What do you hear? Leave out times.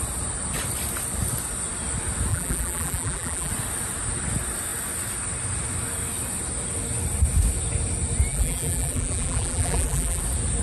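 Steady high-pitched drone of insects.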